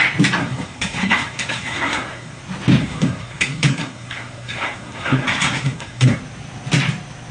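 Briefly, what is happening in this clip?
Puppy batting and chasing an ice cube across a hardwood floor: irregular clicks and knocks of the ice skittering and claws scrabbling on the wood, over a low steady hum.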